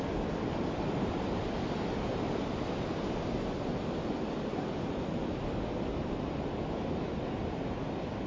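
Steady rush of sea surf with wind buffeting the microphone.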